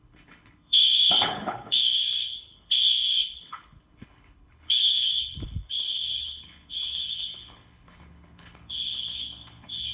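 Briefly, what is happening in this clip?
Fire alarm sounding the temporal-three evacuation pattern.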